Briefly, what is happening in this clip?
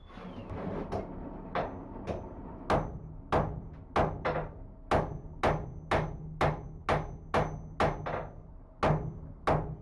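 Hand hammer striking a red-hot billet on the anvil during a forge weld of rasp steel, high-carbon wagon tire and wrought iron.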